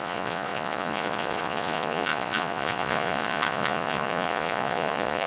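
Live-steam Accucraft Hunslet model locomotive in 16 mm scale running slowly past with its train: a steady hiss of steam and exhaust that grows a little louder as it nears. Sharp clicks, some in close pairs, are the wheels crossing rail joints.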